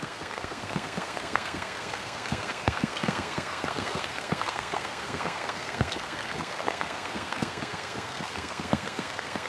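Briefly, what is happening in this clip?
Steady rain falling on open water and grass: a dense, even hiss dotted with frequent sharp drop ticks.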